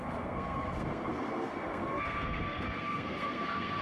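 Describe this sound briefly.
Airbus A321neo jet engines running with a steady whine over a broad rumble as the airliner begins its takeoff roll.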